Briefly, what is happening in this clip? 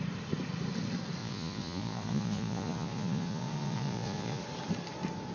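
Honda Gold Wing motorcycle engine running steadily at low speed as it rides through a cone course and passes close by.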